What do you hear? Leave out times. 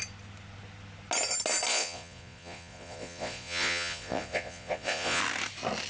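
Steel parts and screws of a bicycle baby seat being handled on a wooden table.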